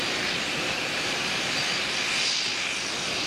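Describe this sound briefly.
Airbus A330-243 airliner landing, its Rolls-Royce Trent 700 turbofans giving a steady rushing jet noise through touchdown and the rollout.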